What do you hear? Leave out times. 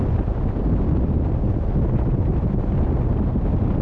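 Steady wind noise buffeting the microphone, low and even, over the rush of sea water from a sailing boat under way.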